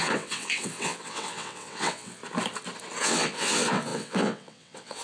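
Cardboard box and packaging rustling and scraping as an external hard drive in its molded end caps is pulled out by hand, in an uneven run of short scrapes that are loudest around the middle.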